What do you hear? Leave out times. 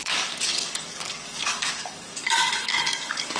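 Irregular clattering and knocks as a beagle noses a tennis ball against a plastic water bowl and paper plates on a tile floor, with a few short ringing clinks.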